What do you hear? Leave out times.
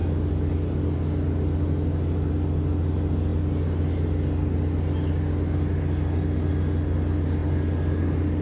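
Steady low engine drone of the hydraulic power unit driving a Giken Silent Piler as it presses a steel sheet pile into the ground.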